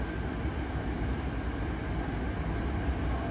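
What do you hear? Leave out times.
Yokohama Municipal Subway Blue Line 3000R-type train with Mitsubishi IGBT-VVVF drive running through a tunnel, heard from inside the car: a steady rumble of wheels on rail.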